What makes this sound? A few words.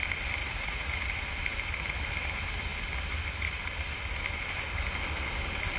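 wind noise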